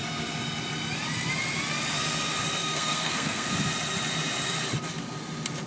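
Steady engine-like whir with faint whining tones, one of them rising in pitch between a half and one and a half seconds in.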